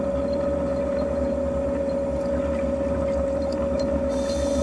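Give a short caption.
Underwater recording.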